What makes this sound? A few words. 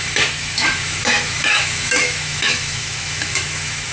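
frying pan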